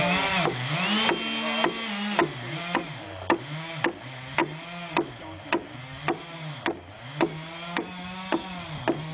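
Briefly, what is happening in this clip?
Chainsaw ripping lengthwise through a red oak log along a ladder guide. The engine's pitch rises and falls over and over as it works under load.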